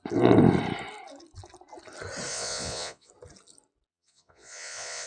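A hand mixing and squeezing rice with cooked mithun (gayal) intestine and crumbly topping on a wooden plate, wet squishing and crackling. It comes in three bursts of about a second each, the first the loudest.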